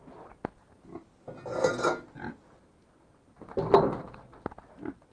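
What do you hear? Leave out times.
Fattening pigs grunting in their pen.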